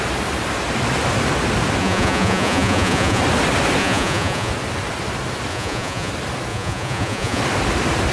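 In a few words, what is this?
ocean waves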